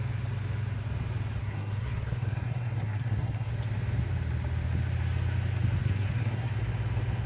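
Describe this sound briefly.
Diesel engine of heavy earthmoving machinery running steadily under work.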